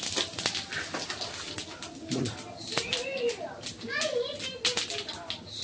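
Cumin seeds sizzling and crackling in hot oil in a kadhai, with many quick, sharp pops throughout.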